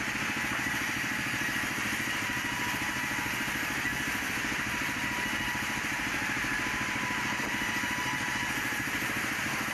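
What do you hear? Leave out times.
Industrial vertical band saw running steadily while a teak log is fed through the blade, a constant mechanical hum with a high steady whine.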